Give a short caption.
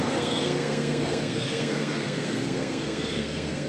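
A steady rushing outdoor noise with the faint steady drone of distant Sentry 3V8 outdoor warning sirens sounding an alert underneath.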